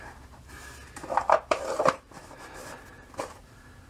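A few light clicks and knocks of handling as a shaving soap is put back into its container, a small cluster about one to two seconds in and one more near the end.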